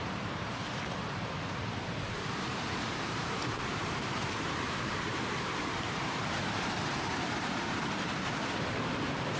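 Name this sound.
stream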